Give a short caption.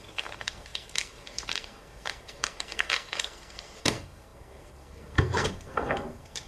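Small hardware being handled on a canoe gunwale: scattered clicks, knocks and rustling of parts and tools.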